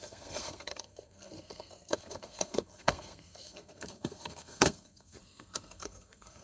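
Cardboard model-plane box being handled and its end flap worked open: scattered light taps, clicks and scrapes of cardboard under the fingers, with one sharper knock about four and a half seconds in.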